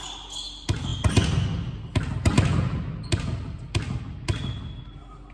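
A volleyball being hit and bouncing: a string of about nine sharp smacks between one and four and a half seconds in, echoing around a large gym hall.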